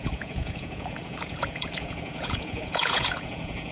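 Shallow water sloshing and trickling over a fishing net, with small scattered splashes and one sharper splash about three seconds in.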